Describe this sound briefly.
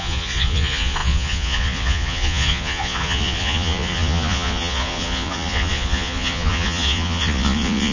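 Several small ground-level fountain jets splashing steadily, their water falling back onto wet paving stones.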